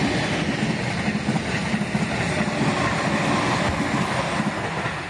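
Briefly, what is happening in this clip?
JR 255 series limited-express electric train passing at high speed.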